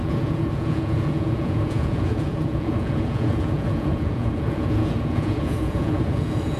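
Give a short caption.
GE diesel locomotive working under load up a grade, heard from inside the cab: a steady engine drone mixed with wheel and rail noise.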